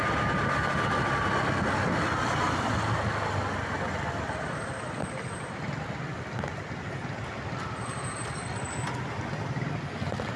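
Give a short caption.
Bajaj Platino 110 motorcycle being ridden.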